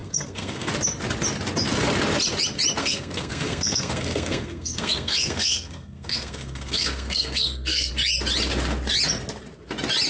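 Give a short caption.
Lovebirds flapping their wings in a wire cage, disturbed by a hand reaching in to catch a young bird.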